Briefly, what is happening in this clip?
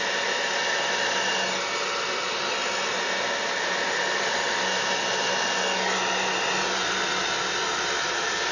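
Hair dryer running steadily on its low, no-heat setting, blowing wet acrylic pour paint across a small canvas.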